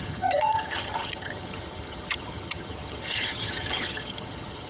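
Stone roller working turmeric paste on a stone grinding slab: scattered sharp taps and light clinks, with no steady scraping. A few short chirping tones come about half a second in.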